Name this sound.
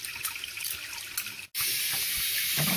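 frying food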